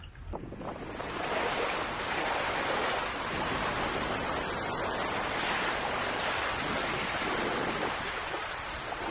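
Sea water rushing and splashing along a sailboat's hull under way, with wind blowing over the microphone. The rush starts about half a second in, swells again near the end, then drops away.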